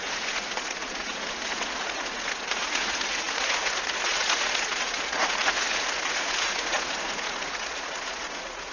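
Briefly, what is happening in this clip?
Rain falling on the bivvy canopy and the ground around it.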